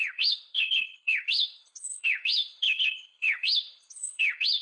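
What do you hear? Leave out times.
Gray-breasted wood wren (Henicorhina leucophrys) calling.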